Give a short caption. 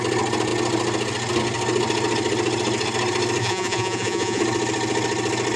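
Scroll saw running with a plain skip-tooth blade.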